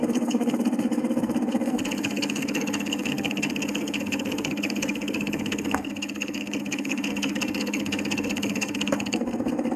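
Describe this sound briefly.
Stepper motors of a MakerFarm Prusa i3 3D printer whining as the print head traces the first layer.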